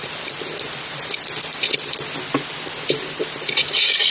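Clear plastic carrier film being peeled off heat-pressed transfer vinyl on a sweater: faint, irregular small crackles and ticks as the film lifts away, with light handling of the fabric.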